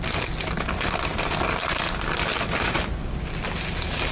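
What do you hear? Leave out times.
Clear plastic bag crinkling and crackling as it is handled and pulled open by hand.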